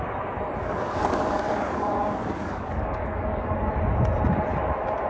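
Skateboard on 92A urethane wheels rolling on rough concrete, a steady noisy rumble that swells about four seconds in as the board rides over the hump.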